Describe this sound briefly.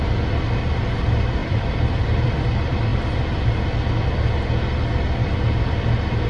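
Steady low rumble of a car heard from inside its cabin, the engine idling with the ventilation running.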